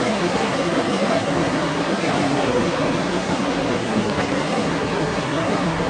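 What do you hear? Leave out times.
Waves breaking and churning, with wind buffeting the microphone.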